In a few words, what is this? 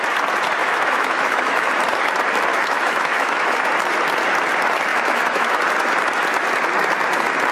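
applause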